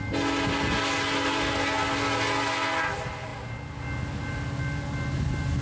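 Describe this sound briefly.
Air horn of an approaching BNSF diesel freight locomotive sounding the standard grade-crossing signal: two long blasts, a short one.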